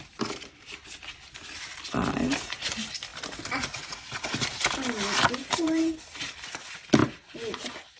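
Paper banknotes rustling and flicking as they are handled, counted and slid into a plastic budget envelope, with a voice murmuring briefly at a few points.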